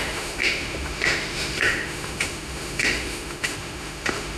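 Footsteps climbing concrete stairs: eight steady, sharp steps at an even walking pace, in an enclosed stairwell.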